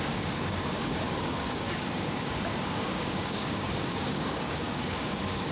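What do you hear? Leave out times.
Rotary bottle rinsing, filling and capping machine running.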